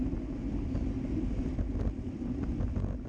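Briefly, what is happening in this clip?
Wind rushing over a GoPro Hero Session camera mounted on a road bike riding in a pack at speed, mixed with tyre noise on asphalt. It is a steady low rumble with a hum.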